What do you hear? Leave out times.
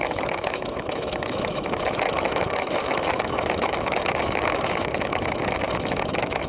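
Mountain bike ridden fast over a dirt and grass trail, heard from a handlebar-mounted camera: steady wind rush on the microphone mixed with tyre rumble and a continuous clatter of rattles from the bike over rough ground.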